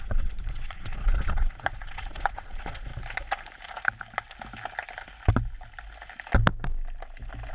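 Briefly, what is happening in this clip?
Underwater sound picked up by a camera in a waterproof housing on a speargun: a steady crackling hiss full of fine ticks.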